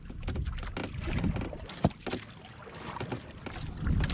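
Wind buffeting the microphone and water moving around a small boat out on a rough sea, with a sharp knock about two seconds in. It gets louder in the last second.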